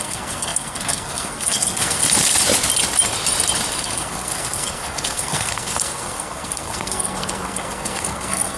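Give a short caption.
Two dogs running and scuffling through dry fallen leaves: an irregular crunching and rustling of paws in the leaf litter.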